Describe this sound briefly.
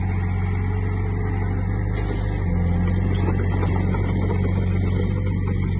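Diesel engine of a Komatsu D20P crawler bulldozer running steadily under work, its note stepping up and down a few times.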